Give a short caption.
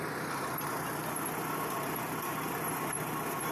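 Farmall tractor engine running steadily.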